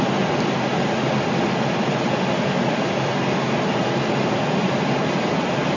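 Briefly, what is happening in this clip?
Steady, even cockpit noise of an Airbus airliner's flight deck on short final approach, around 400 to 500 feet: a constant rush of airflow and ventilation with the engines at approach power, with no distinct events.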